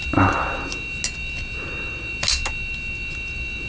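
Spartan Blades Harsey 3.25-inch titanium frame-lock folding knife on a washer pivot, its blade being flicked open and closed by the thumb stud in tries at a lazy flick that fails to deploy: a light click about a second in and a sharp, loud snap of the blade about two and a half seconds in. A short soft rustle of handling comes near the start.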